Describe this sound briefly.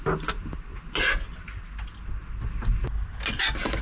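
A metal spoon and fork clinking and scraping in a non-stick frying pan and on a plate as pasta is served out, in scattered short knocks.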